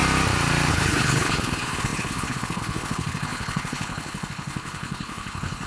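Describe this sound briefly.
Mechpro 7 hp single-cylinder petrol pressure washer running.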